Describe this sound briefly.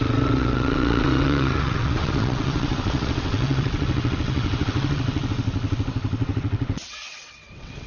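Motorcycle engine running at a steady speed.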